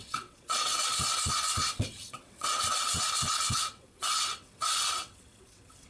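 Kohler KT17 valve being lapped into its seat with grinding compound, the suction-cup lapping stick spun back and forth between the palms: about five gritty rasping strokes of metal grinding on metal, with a slight ring to each, falling quiet for the last second.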